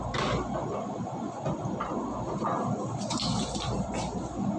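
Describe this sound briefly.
A few light knocks.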